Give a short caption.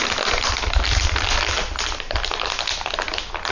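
A plastic piping bag crinkling and rustling as it is squeezed to pipe filling onto a disc of bun dough, with many rapid crackles throughout.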